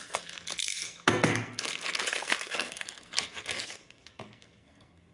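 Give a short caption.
Clear plastic packaging bag crinkling as a circuit board is pulled out of it by hand.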